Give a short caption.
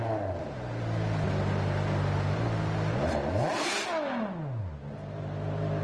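Ferrari 599 GTO's V12 idling and revved hard at a standstill.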